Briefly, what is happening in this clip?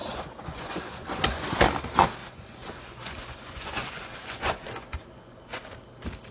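Styrofoam takeout container and paper towel being handled on a counter: scraping and rustling, with a few sharp knocks.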